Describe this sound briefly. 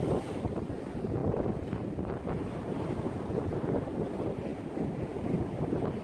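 Rough sea surf breaking and churning over shoreline rocks, with strong wind buffeting the microphone.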